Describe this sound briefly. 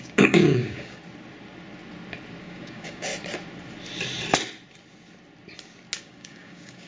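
Clear cellophane shrink-wrap being picked at and peeled off a cardboard phone box by hand: scattered crinkling, rustling and small clicks.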